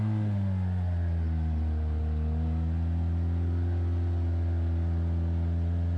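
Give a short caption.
Off-road vehicle engine pulling slowly through mud, revving up and easing off several times, with a steady low drone between the throttle rises.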